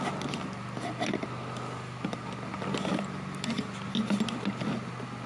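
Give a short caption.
A steady low drone runs throughout.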